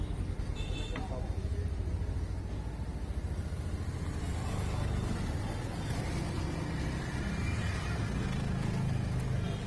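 Low, steady rumble of a motor vehicle engine running in the street, getting louder near the end, with voices in the background.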